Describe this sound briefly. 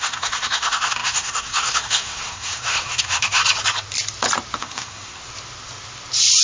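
Cardstock handling.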